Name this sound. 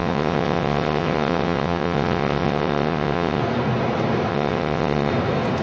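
city noise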